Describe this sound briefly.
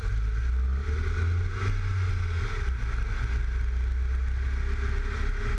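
Mk3 VW Golf driving, heard from a camera mounted low beside the front wheel: heavy wind rumble on the microphone over tyre and road noise, which the owner puts down to the roof racks.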